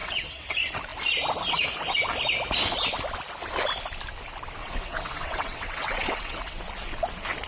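Wet mud squelching and splashing under bare feet and hands in a drained pond, a string of irregular sloppy splats and sucks.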